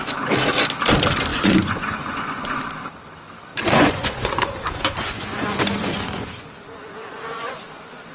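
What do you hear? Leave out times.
A buzzing like a fly.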